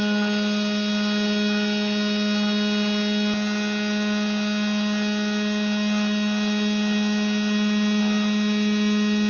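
Makera Carvera Air desktop CNC spindle spinning a single-flute carbide end mill at 12,000 RPM while facing a brass plate: a steady low tone with a ladder of higher overtones.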